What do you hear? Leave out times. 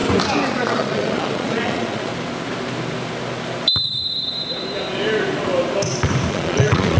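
Overlapping voices and chatter echoing in a large gym, with a basketball bouncing on the hardwood floor.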